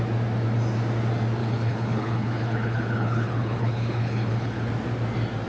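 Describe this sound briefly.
Electric commuter train running along the station platform: a loud, steady low hum under wheel and track noise.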